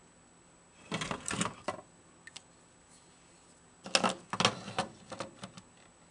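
Rapid plastic clicking and scraping as a plastic tube is handled against the wall of a clear plastic case, in two short bursts: about a second in and about four seconds in.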